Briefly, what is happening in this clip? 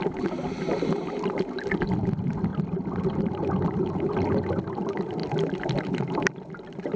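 Underwater ambience picked up by a diver's camera: a steady low rush of water noise.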